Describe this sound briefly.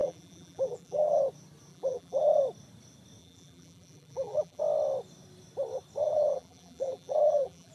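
Spotted doves cooing.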